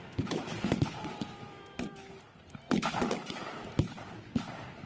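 Rifles firing blank rounds in a ragged volley: about half a dozen sharp shots at irregular intervals.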